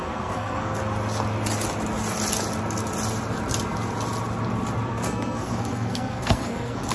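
Dry sticks and twigs crackling and snapping as they are handled and laid for a fire, with one sharper snap about six seconds in. Under it runs a steady low engine hum from distant traffic.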